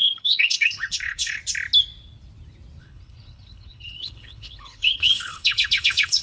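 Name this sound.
bird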